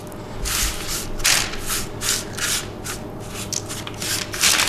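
Hands spreading seasoned coconut flakes across a parchment-lined baking sheet: a run of soft, irregular rustling and crinkling strokes, about two a second. The loudest comes about one and a half seconds in.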